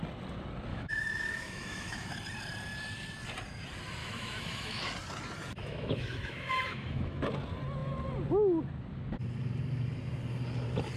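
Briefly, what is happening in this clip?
Electric RC truck running over dirt.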